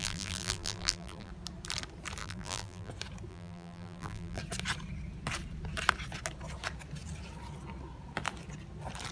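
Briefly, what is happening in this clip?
Handling noise from unpacking: paper and plastic packaging crinkling and rustling.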